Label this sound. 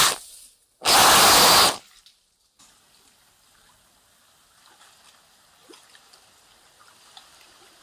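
water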